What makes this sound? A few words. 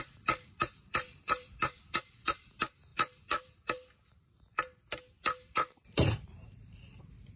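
hammer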